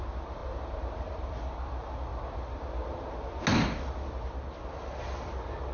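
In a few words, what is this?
golf club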